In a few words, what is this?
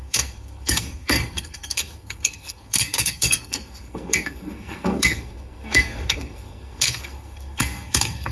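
hammer on anvil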